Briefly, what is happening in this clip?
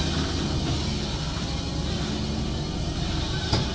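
Loaded Hino dump truck's diesel engine running as it goes down a steep descent, a steady low drone.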